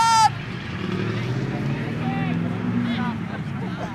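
A short shout right at the start, then a motor engine running steadily with a low, even hum, under faint voices.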